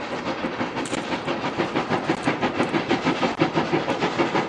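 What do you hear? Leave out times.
Steam locomotive hauling a train.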